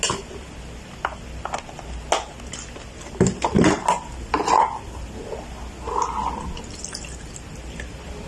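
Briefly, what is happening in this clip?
Cardboard boxes and packaging handled and opened by hand.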